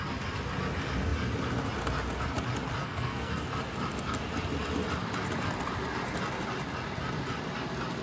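Hornby OO gauge model locomotive hauling a goods train along the layout's track: a steady running rumble with light clicks of the wheels on the rails.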